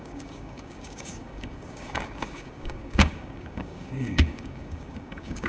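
A handful of sharp clicks and knocks at a lectern's microphone, the loudest about halfway with a dull thump, as papers and the microphone are handled.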